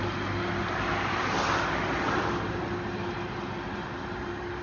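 Road traffic passing close by, one vehicle swelling up and fading away about two seconds in, over a steady low hum.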